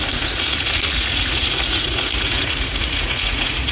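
Tomato and onion slices frying in oil in a pan, a steady crackling sizzle.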